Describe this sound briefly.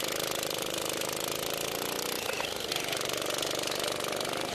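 Go-kart engine running hard, heard close from on board the kart. Its pitch keeps rising and falling.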